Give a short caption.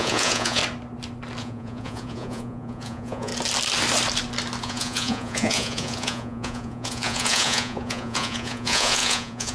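Parchment (baking) paper crinkling and rustling as it is wrapped and rolled around a meatloaf by hand.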